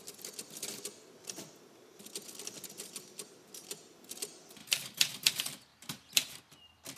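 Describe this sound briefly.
Typewriter keys struck in fast runs of strikes, with short pauses between the runs.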